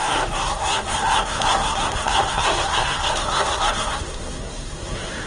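Chisel being honed with a few quick back-and-forth passes on an extra-fine (about 1,200 grit) diamond sharpening plate: steel scraping on the diamond surface. The scraping stops about three and a half seconds in.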